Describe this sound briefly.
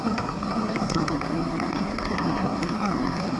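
Motorcycle engine pulling away from a stop and rising in pitch as it speeds up.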